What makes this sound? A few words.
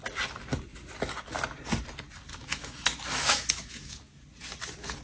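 banknotes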